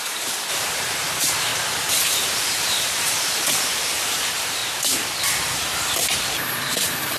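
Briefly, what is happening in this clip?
Forest ambience with birds.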